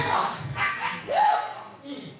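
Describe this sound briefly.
Speech only: a voice speaking loudly, its words not clear, with a few strongly rising-and-falling syllables.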